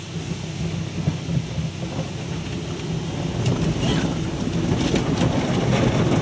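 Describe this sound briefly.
NuStar soft-touch automatic car wash gantry working over the car, heard from inside the cabin: its red cloth brushes scrubbing the glass and body with water spraying.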